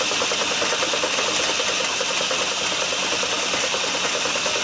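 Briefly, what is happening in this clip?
Metal lathe running steadily while a small boring bar cuts inside a hole in the cylinder blank, squaring and flattening the hole's bottom.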